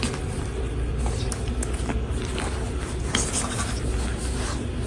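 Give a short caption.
Light scratching and rustling as small puppies move about and are handled on a fabric dog bed, over a steady low hum.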